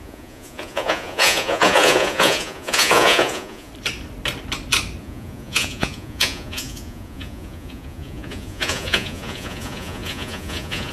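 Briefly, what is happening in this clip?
Plastic clicks, knocks and rattles of a laser printer fuser assembly being handled with gloved hands, irregular and scattered.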